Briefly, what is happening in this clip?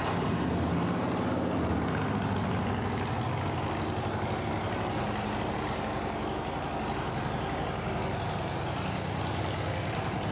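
A 2013 Harley-Davidson Dyna Street Bob's 103 cubic inch V-twin idles steadily, just after starting, through Vance & Hines Shortshot chrome two-into-two pipes.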